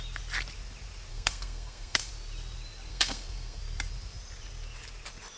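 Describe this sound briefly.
A few sharp knocks and cracks at irregular intervals.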